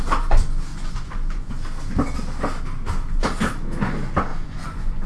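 Irregular light clicks and knocks of hands handling small objects at a desk, about a dozen scattered through, the loudest near the start and about four and a half seconds in.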